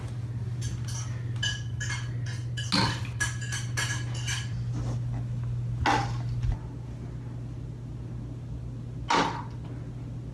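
Celluloid ping pong ball bouncing on a hard floor: a quick run of light, ringing clicks, the loudest about two and a half seconds in. Then two single sharp clicks a few seconds apart as further balls land.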